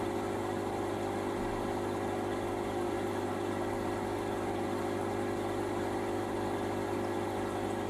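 Aquarium pump running with a steady low hum.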